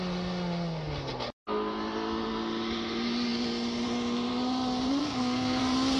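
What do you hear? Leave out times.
Rally car engines at high revs on a gravel stage. The first car's note falls away as it drives off.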